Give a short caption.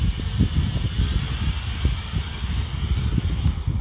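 Hubsan H216A X4 Desire Pro quadcopter's propellers giving a steady high-pitched whine as it flies low for a landing, over strong, gusty wind rumbling on the microphone.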